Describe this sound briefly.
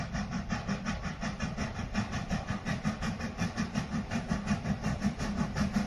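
South Australian Railways 520 class 4-8-4 steam locomotive 621 working hard up a grade. Its rapid exhaust beats grow steadily louder as it approaches.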